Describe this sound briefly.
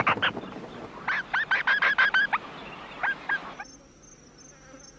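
Nestling white-faced herons begging.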